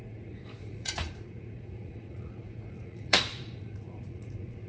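A glass pan lid clinks sharply once, with a short ring, about three seconds in, after a lighter click about a second in, over a steady low hum.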